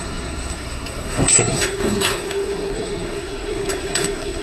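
Stick arc welder striking a few brief tack welds on stainless steel railing tube, the loudest burst about one and a half seconds in, with smaller ones later. A steady hum sets in with the first burst.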